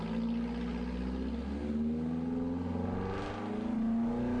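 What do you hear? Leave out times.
Toyota 4A-GE twin-cam four-cylinder breathing through individual throttle bodies and 3D-printed velocity stacks, pulling at full throttle on a dyno with its pitch rising steadily.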